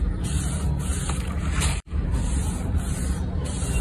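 Gloved hand rubbing a thin coat of shellac (lac and spirit) onto sanded wood veneer, a steady soft rubbing over a low background hum. The sound cuts out for an instant about halfway through.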